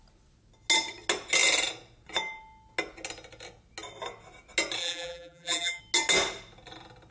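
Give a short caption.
A knife cutting and rattling: irregular metallic clinks and clatters with a brief high ring, some in quick clusters, others spaced by short pauses.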